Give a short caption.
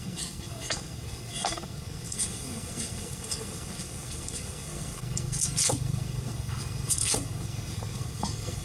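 Cleaver slicing a white radish on a wooden chopping block: a run of quick knocks of the blade on the board.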